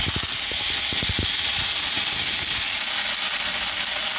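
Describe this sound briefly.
Portobello mushrooms frying in butter in a cast-iron skillet.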